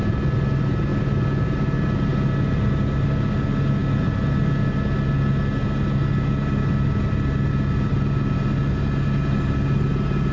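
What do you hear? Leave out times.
Helicopter engine and rotor heard from inside the cabin in flight.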